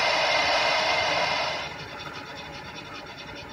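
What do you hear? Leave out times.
QSI Titan sound decoder in a brass PRR E6s steam locomotive model playing steam hiss through its small speaker.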